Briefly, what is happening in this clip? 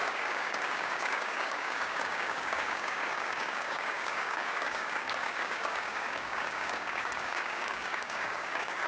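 A large seated audience applauding steadily, a dense patter of many hands clapping at once in a big hall.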